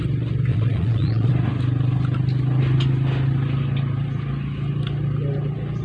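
A steady low engine hum, louder in the middle and easing off toward the end, with a short click just after it begins.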